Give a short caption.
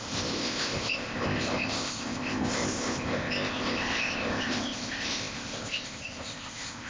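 Double-stack container train's well cars rolling past, with steel wheels clacking over the rail and short wheel squeals.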